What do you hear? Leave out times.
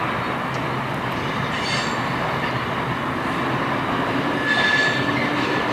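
Passenger coaches rolling slowly through yard tracks with a steady rumble.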